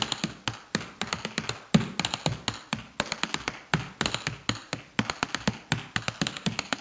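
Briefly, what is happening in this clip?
Rapid, dry tapping and clicking in a driving repeated rhythm.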